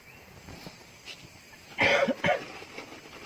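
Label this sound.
cough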